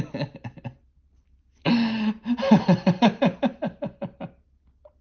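A man laughing in two bursts: a short trailing laugh at the start, then after a brief pause a longer run of quick, rhythmic laughs.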